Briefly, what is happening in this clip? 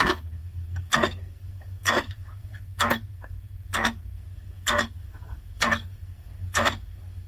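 Grace Qnique 15 longarm quilting machine running on its slow baste setting, basting along the edge of the quilt.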